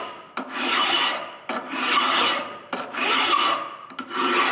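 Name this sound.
file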